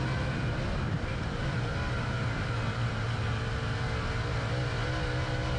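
Dirt late model V8 engine running hard on track, heard from the cockpit, loud and steady with its pitch wavering slightly as the car goes through the turns.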